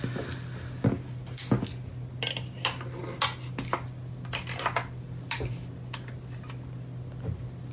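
Irregular small clicks and knocks of SIG SG 553 rifle parts as the lower receiver is fitted onto the upper, a tight fit; the loudest knock comes about a second in.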